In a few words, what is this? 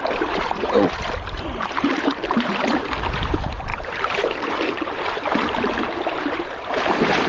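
wading water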